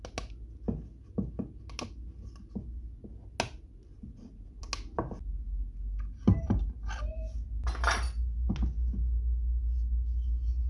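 Scattered sharp clicks and light metallic clinks as a steel shaft, hex nuts and ball bearing are handled and set against a plywood plate, busiest a little past the middle, over a low hum that grows louder in the second half.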